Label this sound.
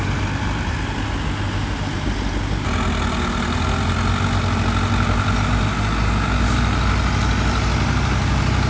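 diesel engine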